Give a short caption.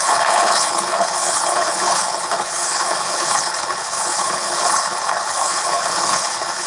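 A high-speed-steel lathe tool's cutting edge being honed on a slow-turning diamond lapping plate driven by a windscreen-wiper motor.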